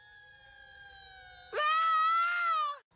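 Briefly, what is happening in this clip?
A person's high, drawn-out wailing cry.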